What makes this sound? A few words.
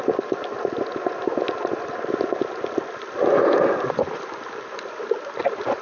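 underwater water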